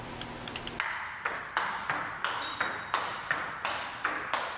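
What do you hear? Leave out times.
Table tennis rally: the celluloid-type ball clicking off the paddles, one of them faced with Butterfly Dignics 80 rubber, and bouncing on the table.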